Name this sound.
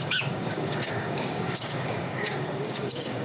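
nestling bird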